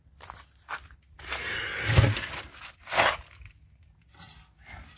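Hand tools being worked on engine metal: a few short scrapes, the longest about a second long around the middle, with a sharp knock partway through it.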